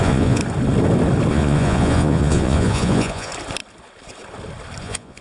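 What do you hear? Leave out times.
Wind buffeting the microphone and water rushing along the hull and outrigger float of a folding kayak under sail.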